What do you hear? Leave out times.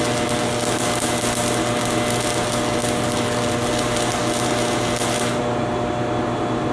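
Electric welding arc, a steady crackling sizzle over the welding machine's even hum.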